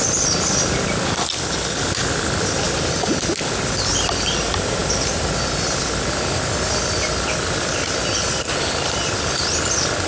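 Outdoor ambience of faint, scattered bird chirps and a steady high insect drone over a low rumble, with a few sharp clicks in the first half, the loudest about one and a half seconds in.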